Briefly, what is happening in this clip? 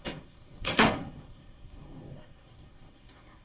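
Stone arrowheads knocking and clacking on a hard surface as they are handled: a few sharp knocks.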